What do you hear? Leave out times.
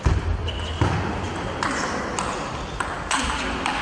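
Table tennis ball ticking: a handful of sharp, irregular taps of the ball on the table and paddle.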